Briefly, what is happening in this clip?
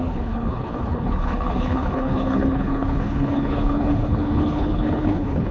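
A 200cc single-cylinder dual-sport motorcycle engine accelerating.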